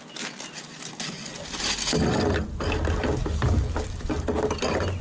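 Plastic bag crinkling and rustling as it is opened and pulled out of a cardboard box, with scattered handling clicks, louder from about two seconds in.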